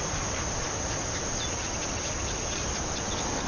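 Insects chirring steadily, a high-pitched continuous sound with a fine rapid pulse, over faint outdoor background noise.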